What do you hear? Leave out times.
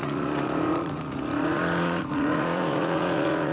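Formula offroad buggy engine at full throttle, powering up a steep dirt hill with dirt spraying from the tyres.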